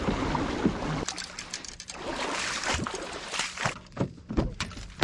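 Water rushing and splashing along the hull of a kayak under way. Then a run of sharp clicks and knocks as a car door handle is pulled and the door opened.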